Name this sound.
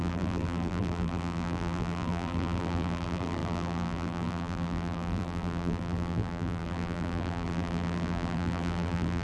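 ocean waves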